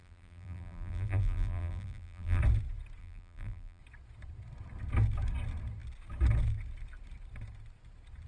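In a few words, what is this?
rowing boat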